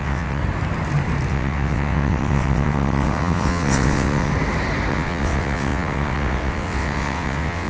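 Steady city street traffic noise: a low, even rumble of passing road vehicles.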